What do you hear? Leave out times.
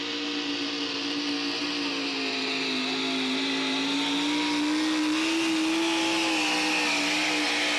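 Pulling tractor's engine at full throttle under load, dragging a weight-transfer sled down the track.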